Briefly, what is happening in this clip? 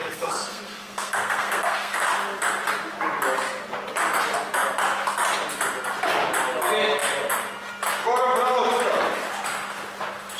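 Table tennis ball being struck back and forth with paddles and bouncing on the table in a rally, a fast run of sharp clicks. Voices come in between strokes at times.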